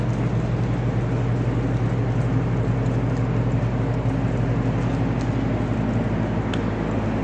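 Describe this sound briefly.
Steady low droning hum with a hiss over it, unchanging throughout, with a faint click or two.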